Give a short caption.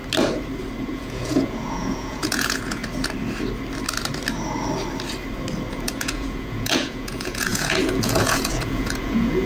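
A plastic 3x3 Rubik's cube being turned by hand, its layers clicking and rasping in quick, irregular runs.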